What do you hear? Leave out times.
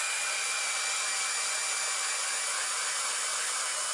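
Cordless drill driving a 130 mm ice auger through ice. After a few faint handling clicks.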